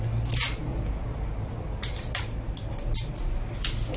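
A few short, sharp clicks and crinkles as a small spice container with a plastic cap is worked open by hand.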